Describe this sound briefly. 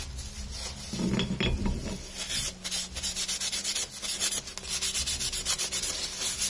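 Cotton rag rubbing oil finish into a padauk wooden bowtie.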